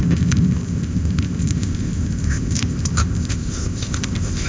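Scattered sharp clicks and crackles of grilled mantis shrimp shells being cracked and peeled by hand, over a steady low hum.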